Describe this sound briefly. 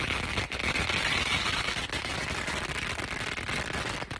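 Fireworks and firecrackers going off without a break: a dense, loud crackling and popping with many sharp cracks.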